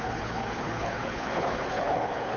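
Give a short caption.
E231-series electric commuter trains running alongside the platform, one pulling out and another pulling in.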